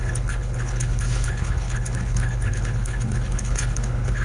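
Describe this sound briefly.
Light, irregular clicks and taps of metal parts being handled at the pump shaft, as the temporary bearing holder is worked off, over a steady low hum.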